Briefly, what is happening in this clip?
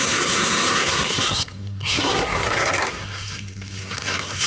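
Cordless drill spinning an ice auger down through lake ice.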